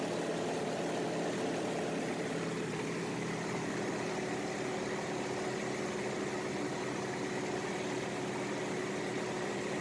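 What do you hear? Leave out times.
Single-engine propeller airplane in flight, heard from inside the canopied cockpit: a steady engine drone over the rush of airflow.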